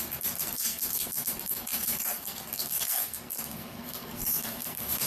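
Foil wrapper of a trading-card pack crinkling and crackling as it is handled and opened by hand, in a run of quick irregular rustles.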